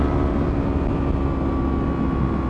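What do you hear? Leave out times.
Kawasaki Ninja 300 parallel-twin engine with aftermarket exhaust pulling at steady revs while riding, its pitch slowly rising and easing off.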